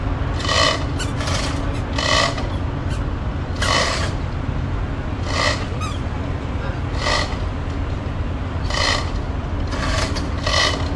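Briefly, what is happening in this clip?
Steady low hum of a docked ferry's engines running.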